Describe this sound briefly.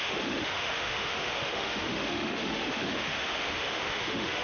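Firecrackers and spark-spraying firework fountains going off together in a loud, dense, unbroken crackle.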